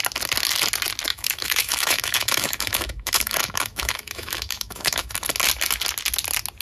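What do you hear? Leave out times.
Disney Doorables blind-box packaging being torn open by hand and the foil bag inside crinkled and torn: a dense, uneven crackle.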